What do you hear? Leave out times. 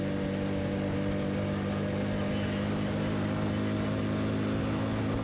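Motorcycle engine running at a steady cruising speed, with wind and road noise rushing past.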